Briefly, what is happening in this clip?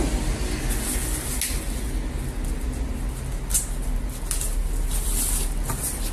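Plastic protective bags crinkling and rustling as two PC speakers are pulled out of them by hand.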